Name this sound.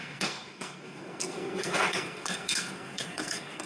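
ladle and bowl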